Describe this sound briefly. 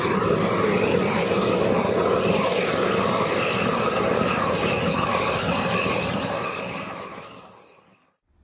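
Backpack propane flame weeder burning weeds. First comes irregular crackling and clicking.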